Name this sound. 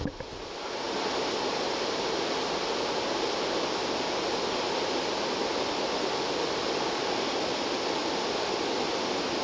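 ambient noise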